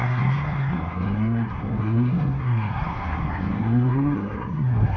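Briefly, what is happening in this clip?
Nissan 350Z's V6 engine revving up and down over and over as the car is drifted through a figure eight, heard from inside the cabin. The rear tyres squeal throughout as they break loose.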